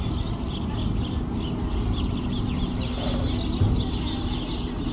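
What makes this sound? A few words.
birds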